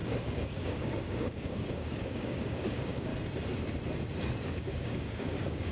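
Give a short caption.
Freight cars of a loaded CSX rail train rolling past close by: a steady, loud rolling noise of steel wheels on the rails, with many small clicks from the wheels over the track.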